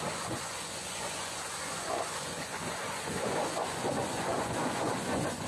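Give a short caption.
High-pressure washer jet spraying steadily, a continuous hiss of water, with a couple of short dips.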